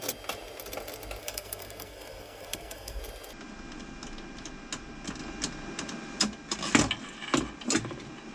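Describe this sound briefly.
Ratchet wrench clicking rapidly and evenly as it loosens the nut of the metal band clamp holding the aircraft's avionics extract fan to its lower duct. After a pause, a few separate clicks and taps of metal on the clamp.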